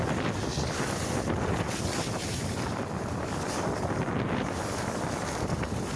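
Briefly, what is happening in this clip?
Wind rushing over a handheld phone's microphone during a downhill ski run.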